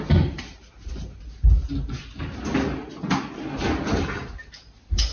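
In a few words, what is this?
kitchen utensils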